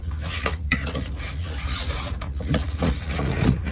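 Parts of a new chair being handled during assembly: plastic and metal rubbing and scraping, with scattered light clicks. A cluster of dull knocks comes in the second half, the loudest about three and a half seconds in.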